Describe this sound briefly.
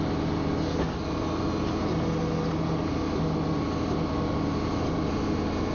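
Circle sawmill running steadily under power.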